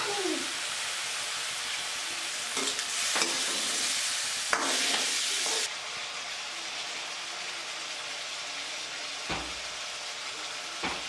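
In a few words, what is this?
frying meat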